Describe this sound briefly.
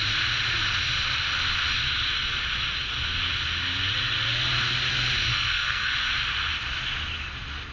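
2009 Arctic Cat Z1 Turbo snowmobile's 1,056 cc turbocharged four-stroke engine running under throttle at riding speed.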